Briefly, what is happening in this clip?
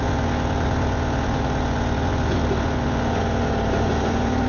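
Moffett truck-mounted forklift engine running steadily.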